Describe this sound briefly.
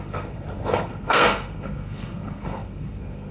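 Sandals and shoes being handled and set down on a shoe rack: a string of light knocks and clatters.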